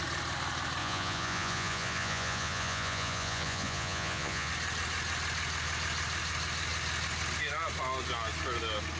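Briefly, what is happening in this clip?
2007 Dodge Ram 2500's 5.9-liter Cummins inline-six turbodiesel idling steadily.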